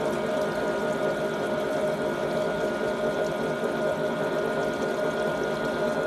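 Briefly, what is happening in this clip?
Bimetal extruded fin tube rolling mill running steadily: three roller heads rolling fins onto the tube with coolant flowing over them, a steady hum with a couple of high tones and a liquid hiss.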